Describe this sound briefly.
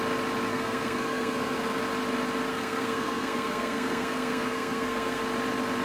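Refrigerant recovery machine running steadily, its compressor pumping refrigerant out of a freezer's high and low sides through the gauge manifold.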